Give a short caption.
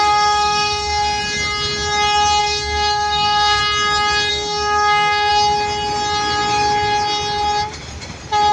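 A diesel-hauled freight train rumbling past.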